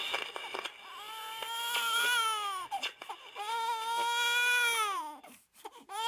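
Infant crying in long wails, three in a row, each about two seconds and dropping in pitch as it ends; the third starts near the end. Crackling clicks come before the first wail, about a second in.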